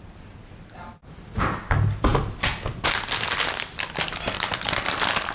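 A few thumps on a table about one and a half seconds in, then a plastic snack bag crinkling and rustling as it is handled.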